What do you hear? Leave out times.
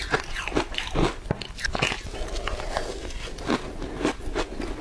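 Shaved ice chunks coated in matcha powder bitten and chewed close to a clip-on microphone: a continuous run of dense, crisp crunches and crackles.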